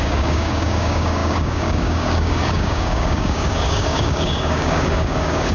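Motorcycle riding along a road in traffic: a steady low engine hum under wind and road noise.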